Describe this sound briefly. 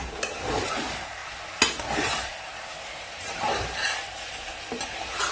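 A spatula stirs fried tofu cubes in oyster sauce in a nonstick saucepan, scraping and knocking against the pot over a soft sizzle.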